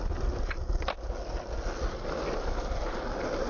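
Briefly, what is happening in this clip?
Skateboard wheels rolling with a steady rumble over rough asphalt, broken by a few sharp clacks of the board.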